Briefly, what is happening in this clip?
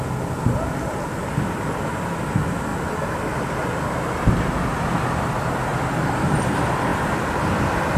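Fireworks display heard at a distance: a steady low rumble with a few sharp, scattered bangs from shells going off.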